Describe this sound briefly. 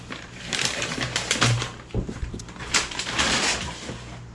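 Plastic packaging crinkling and rustling with scattered clicks and light knocks, as an all-in-one PC is unwrapped by hand and set on its stand.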